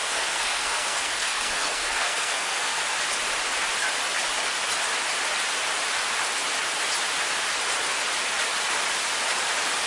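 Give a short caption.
Steady heavy rain falling, an even dense hiss of drops on a hard surface.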